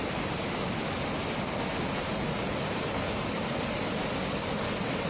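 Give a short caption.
Steady, even rushing of a mountain waterfall falling through a rocky gorge.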